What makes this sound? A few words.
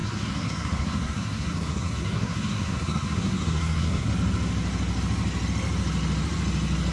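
motorcycle engine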